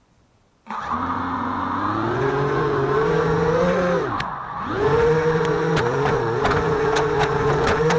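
HobbyKing FPV250 quadcopter's electric motors and propellers spinning up from rest about half a second in, heard loud through the quad's own onboard camera: a whine that rises in pitch, dips briefly near the middle, then holds steady. Sharp clicks come through in the second half.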